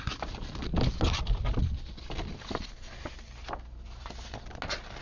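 A folded paper poster being unfolded and handled: crackling, rustling paper with scattered clicks, and a loud thump about a second in.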